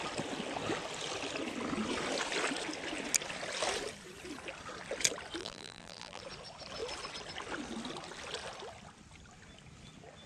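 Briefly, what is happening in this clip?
Spinning reel cranked to bring in the line.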